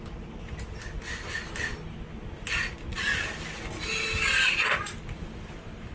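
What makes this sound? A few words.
cordless drill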